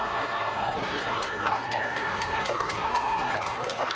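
Audience clapping and calling out, the claps growing thicker from about a second in.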